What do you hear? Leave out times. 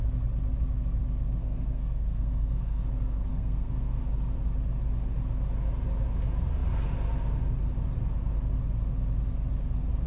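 Diesel city bus, a 2008 Nissan Diesel Space Runner RA (PDG-RA273KAN), running with a steady, unchanging engine drone. A few brief rushing swells of noise come and go over it.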